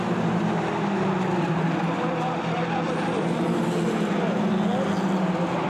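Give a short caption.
A field of mini stock race cars, Fox-body Mustangs among them, running together on a short oval: several engines working hard at once, their pitch rising and falling over and over as the cars lap.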